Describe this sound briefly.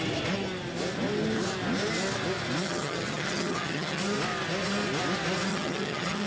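Several motocross bikes racing, their engines revving up and dropping back again and again in many overlapping rising and falling pitches.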